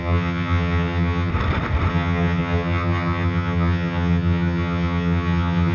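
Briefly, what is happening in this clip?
Freefall wind rushing over a camera microphone.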